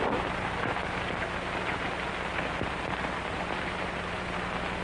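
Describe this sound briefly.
Steady hiss and low hum of an old optical film soundtrack, with a few sharp clicks and crackles scattered through it.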